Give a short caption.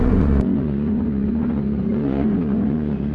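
Can-Am Renegade XMR 1000R's Rotax V-twin, breathing through an SLG Sniper slip-on exhaust, running under way on a trail with the revs repeatedly rising and falling as the throttle is worked. Wind buffets the microphone throughout.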